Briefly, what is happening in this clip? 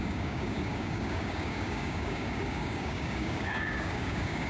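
Ocean surf: the steady rush of big waves breaking, with wind buffeting the microphone.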